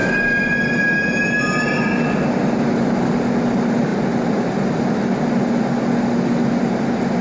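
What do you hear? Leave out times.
Rusich metro train braking into the platform.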